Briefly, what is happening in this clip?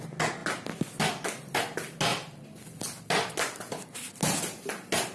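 A small football being kicked and bouncing on a concrete floor.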